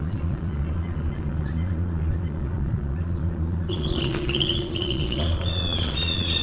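Outdoor ambience of a steady low rumble, with a bird starting a quick, repeating series of chirps a little over halfway through.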